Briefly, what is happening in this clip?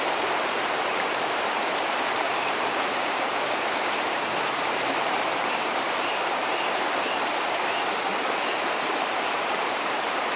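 Shallow river running over rocks in riffles: a steady rush of flowing water.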